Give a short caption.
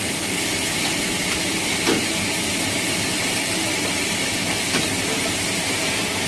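Log band sawmill running steadily, its motor and saw making an even mechanical drone.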